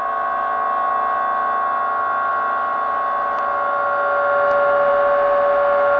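A steady drone of several held tones fades in at the start and swells slightly about four and a half seconds in, with two faint ticks in the middle: an eerie ambient underscore.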